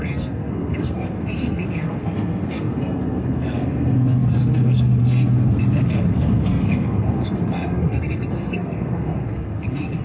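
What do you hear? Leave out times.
Steady road and engine noise inside a car cruising on a highway, with many faint short clicks.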